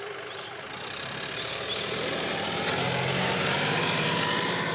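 John Deere tractor's diesel engine running and growing louder from about a second in, peaking near the end as the tractor moves off pulling a harrow.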